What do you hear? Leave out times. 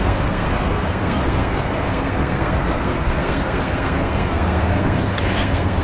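Handheld duster wiping marker writing off a whiteboard.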